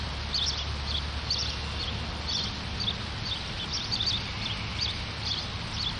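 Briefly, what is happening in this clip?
Outdoor ambience.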